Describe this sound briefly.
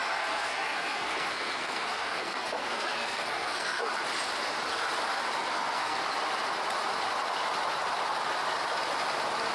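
Converted KRD diesel railcar set rolling slowly past at close range: a steady mechanical noise of its engines and running gear, with a few scattered clicks.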